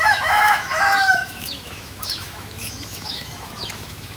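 A rooster crowing once, a loud call lasting just under two seconds near the start, with small birds chirping in short high notes around it.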